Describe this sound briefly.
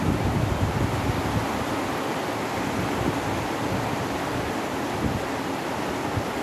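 Heavy tropical rain pouring steadily onto grass, trees and bamboo, a dense, even hiss.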